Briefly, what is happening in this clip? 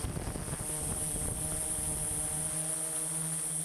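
Quadcopter drone's motors and propellers running, heard through the drone's own camera.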